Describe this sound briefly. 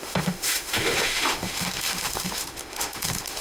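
Foil trading-card pack wrappers crinkling and tearing, with sharp irregular clicks and rustles of cards being handled and set down on the stacks.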